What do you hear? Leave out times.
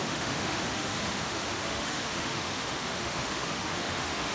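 Turbulent floodwater in a flash-flooded creek, a loud steady rush of rapids and standing waves.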